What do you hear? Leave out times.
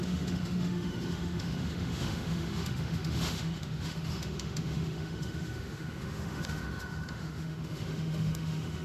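Cabin noise inside a Boeing 737-800 with its CFM56 engines running, heard as a steady low hum with a higher whine over rushing air as the jet lands and taxis to the gate.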